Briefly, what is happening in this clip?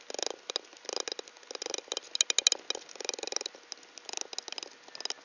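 A log of fresh-cut wood cracking and splintering as it is split lengthwise with a homemade splitting tool, its leaf-spring blade levered into the split. There are irregular crackles and snaps of wood fibres tearing along the grain.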